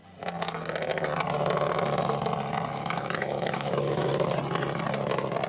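Rally car engine running steadily at a constant pitch, with scattered clicks and knocks over it. The car has rolled onto its side after a crash.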